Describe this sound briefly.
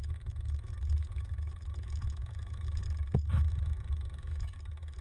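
Mountain bike descending a rough dirt singletrack, heard from a camera on the bike or rider.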